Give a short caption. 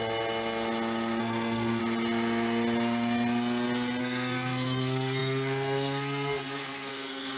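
Hercules motorcycle's tuned 94 cc reed-valve two-stroke single, fitted with a test expansion exhaust, running under load on a dynamometer in sixth gear.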